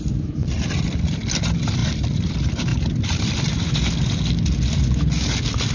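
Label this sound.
aluminium foil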